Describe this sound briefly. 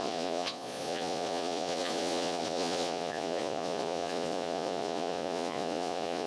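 Stir-frying in a steel wok over a high-powered gas burner: a steady loud sizzle and hiss of food and liquid in the hot wok, with the burner's flame running underneath. A metal ladle scrapes and clatters against the wok, and the sound breaks off briefly a couple of times.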